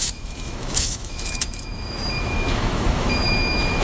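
Gloved hands handling things at a metal lab bench: short rustles near the start and about a second in, over a steady low rumble and a high-pitched whine that comes and goes.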